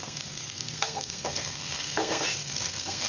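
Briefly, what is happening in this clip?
Sliced onions, green chillies, ginger and garlic sizzling in oil in a non-stick frying pan.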